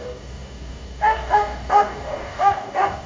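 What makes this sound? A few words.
dog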